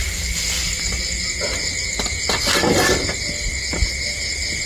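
Night insects chirring steadily in high, pulsing tones. A short rasping noise comes about halfway through, around the time the wok is being worked with a metal utensil.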